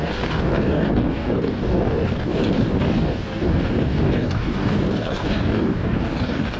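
Loud wind rushing over the microphone of a mountain biker riding fast down a trail, steady and buffeting.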